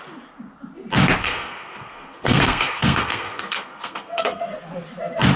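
Sharp cracks of .22 rimfire rifles firing on a range: one loud shot about a second in, two more close together around two seconds in and a fourth near the end, with fainter shots and clicks in between.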